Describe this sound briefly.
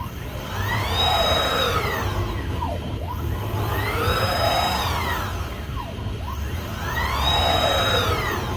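Pilot Pro V4 CNC router's axis drive motors making rapid gantry moves: a whine that rises in pitch as each move speeds up, holds.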